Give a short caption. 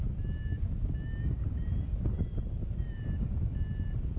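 Hang-glider variometer beeping: a few upward-sweeping chirps.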